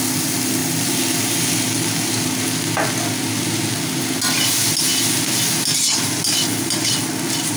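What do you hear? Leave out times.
Vegetables sizzling in a hot pan while a spatula stirs them, with occasional scrapes and taps of the spatula on the pan.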